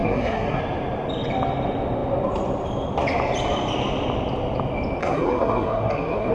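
Doubles play on an indoor court: shoes squeak on the floor several times and a few sharp hits sound over a steady hall background.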